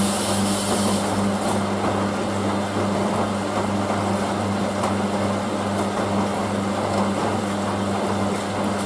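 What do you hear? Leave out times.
Hoover DYN9144D3X washing machine taking in water for its final rinse: a steady rush of water with a low hum.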